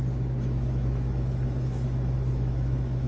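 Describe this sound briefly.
Steady low mechanical hum with a few faint, light clicks.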